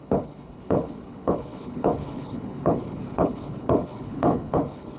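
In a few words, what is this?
marker pen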